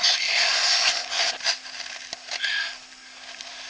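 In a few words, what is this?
footsteps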